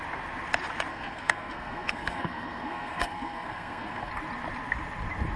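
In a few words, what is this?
liquid pouring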